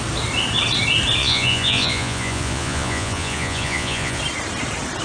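A small bird singing faintly: a quick run of short chirping notes lasting about two seconds, then a fainter run, over a low steady hum.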